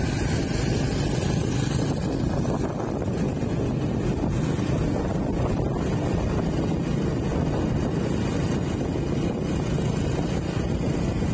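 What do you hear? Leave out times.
Road noise from a moving vehicle in traffic.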